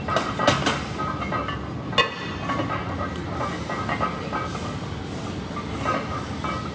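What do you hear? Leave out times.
Steady rumbling din of a gym.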